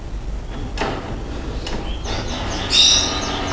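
Canon inkjet printer's mechanism working on a print job: a few faint clicks, a short high whine about two and a half seconds in, then a loud short burst of mechanical noise near the end.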